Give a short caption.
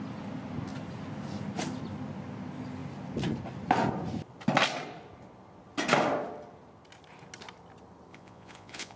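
A wheelbarrow being pushed.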